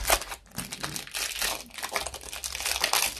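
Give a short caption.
Thin plastic trading-card wrapper crinkling as it is handled and opened and the cards are drawn out, in quick irregular crackles.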